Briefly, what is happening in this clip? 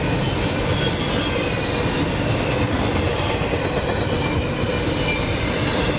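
CSX intermodal freight train's double-stack well cars and trailer flatcars rolling past: a steady, loud rumble of steel wheels on the rails, with a thin steady tone running through it.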